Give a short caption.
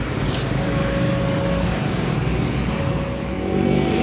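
An engine running steadily.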